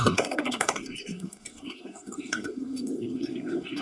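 Small metal whisk clicking rapidly against a glass bowl as eggs are beaten into flour for pancake batter; the clicks are densest in the first second, then turn into fainter, scattered taps.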